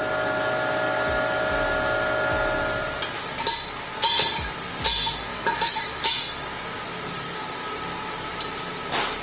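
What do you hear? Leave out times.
Metal knocks and clanks of an engine block being set up on a resurfacing machine, over a steady machine hum.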